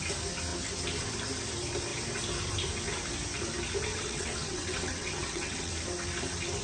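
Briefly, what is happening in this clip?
Hot-spring water running steadily from a spout into a bath, a continuous splashing flow.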